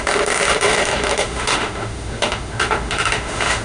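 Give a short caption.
Pocket knife blade scraping and tapping at the packaging of a cardboard box as it is cut open: a run of irregular clicks and scratches.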